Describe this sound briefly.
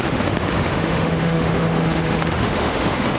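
Onboard sound of a 1968 Ginetta G16 sports racer at speed: the engine running hard under a heavy rush of wind and road noise.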